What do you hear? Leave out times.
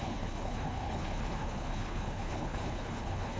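Piper Warrior light aircraft landing and rolling out, heard from a camera under the wing.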